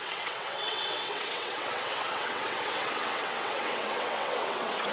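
Steady outdoor background hiss with no clear pattern, with a brief high chirp about a second in and a faint click near the end.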